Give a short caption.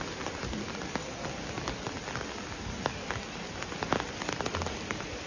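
Rain falling steadily.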